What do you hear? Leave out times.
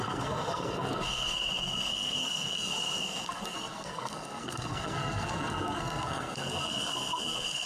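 Scuba diver breathing through a regulator underwater.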